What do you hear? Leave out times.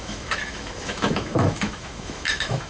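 Scattered knocks and clicks of someone rummaging in a small wall cabinet and handling a key.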